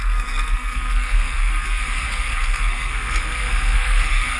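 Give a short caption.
Steady rush of air over the onboard camera microphone of an FPV RC plane gliding with its motor dead, with a faint steady drone under the wind noise.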